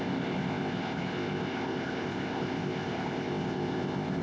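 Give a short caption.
Slipform concrete paver working, a steady, unchanging machine drone with a strong low hum.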